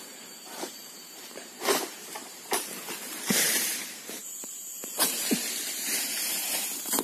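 Palm fronds and undergrowth rustling and swishing, with several dull thuds, as a long-pole harvesting sickle (egrek) works at a tall oil palm. The loudest is a rushing swish ending in a thump about three and a half seconds in.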